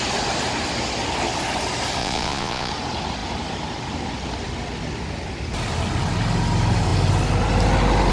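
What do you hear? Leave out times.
Road traffic on a rain-wet street: cars pass with a hiss of tyres on wet tarmac.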